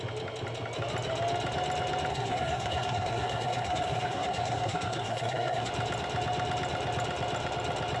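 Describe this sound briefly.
SINGER CP6350M sewing machine stitching a wide multi-step zigzag through fabric.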